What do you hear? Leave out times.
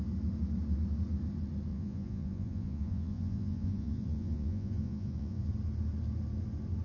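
Low, steady rumble of a diesel freight train's locomotives, a GE ES44C4 and an EMD SD40-2, approaching the crossing.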